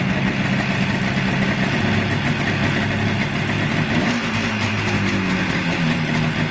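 Yamaha RD400's two-stroke parallel-twin engine idling steadily just after starting on freshly fitted ignition coils, running on both cylinders: a sign the new coil connections are good. Its pitch wavers briefly around the middle.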